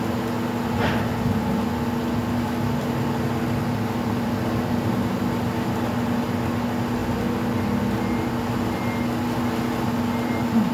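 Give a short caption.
Steady electric machine hum of running shop equipment, several constant tones over a low noise. A few short knocks sound through it.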